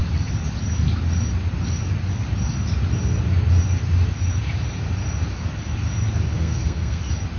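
An insect, cricket-like, chirping steadily: short high-pitched chirps at an even pace of about two a second, over a low rumble.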